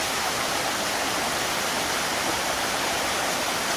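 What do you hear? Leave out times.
Steady rush of a river and small waterfall tumbling over rocks.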